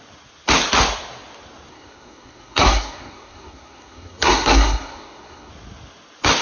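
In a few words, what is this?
gunshot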